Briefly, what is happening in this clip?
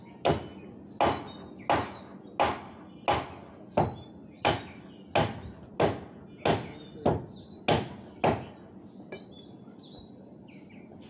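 Hammer blows: a few scattered knocks.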